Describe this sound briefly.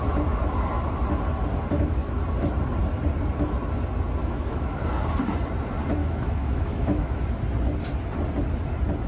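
Electric commuter train running along the line, heard from inside the driver's cab: a steady low rumble of wheels and running gear.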